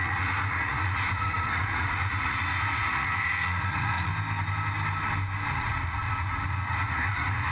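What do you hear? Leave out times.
Abarth 500 Assetto Corse race car's turbocharged four-cylinder engine at racing speed, heard loud from inside the stripped cabin. It runs steadily at high revs, with the note dropping briefly a few times as the driver lifts or changes gear.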